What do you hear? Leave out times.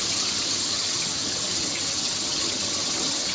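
Garden hose spraying water steadily onto a gas grill, the water splashing and running off its lid and control panel.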